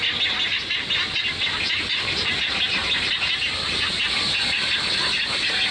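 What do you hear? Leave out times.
Dense, steady chorus of high, rapid chirping and chattering from many birds at a nesting colony, with a few short lower calls here and there.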